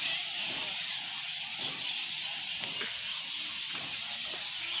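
Dense, steady high-pitched chatter of a huge roosting colony of Geoffroy's rousette fruit bats: countless squeaks and clicks blending into a hiss-like din.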